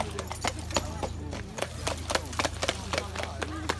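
Trotting horses' hooves clip-clopping on a wet paved road, the beats coming unevenly and overlapping, with crowd voices in the background.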